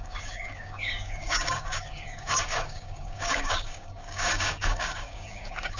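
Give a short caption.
Wet shredded cabbage squeezed by hand and chopped with a chef's knife on a plastic cutting board.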